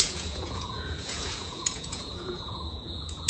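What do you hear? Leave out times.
Insects chirring steadily on one high note.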